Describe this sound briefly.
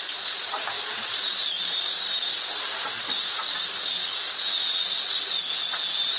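Light knocks of wooden battens being handled.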